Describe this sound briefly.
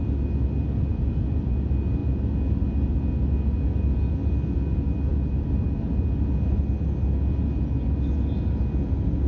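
Airbus A320 cabin noise during the climb after takeoff: a steady low engine and airflow rumble heard from inside the cabin, with a few faint, steady whining tones over it.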